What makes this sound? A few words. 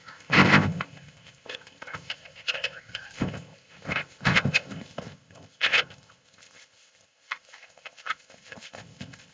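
hand tools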